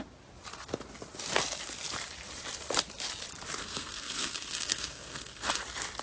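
Clear plastic shrink wrap being torn and peeled off a photo-book CD album: irregular crinkling with sharp crackles now and then.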